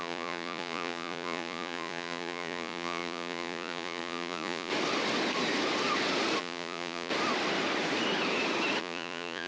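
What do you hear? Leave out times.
Ocean surf washing up a sandy beach: a steady rush of small breaking waves.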